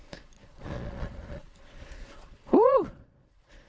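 A short vocal exclamation about three seconds in, its pitch rising and then falling, over a softer rustle of wind and footsteps on dry ground.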